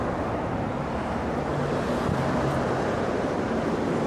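Steady outdoor rush of wind on the microphone over a low hum of distant traffic, with a single sharp click a little past two seconds in.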